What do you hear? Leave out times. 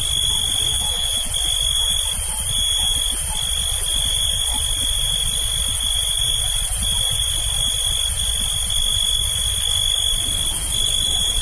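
Cricket trilling: one steady high-pitched trill, broken now and then by short gaps, over a constant high hiss.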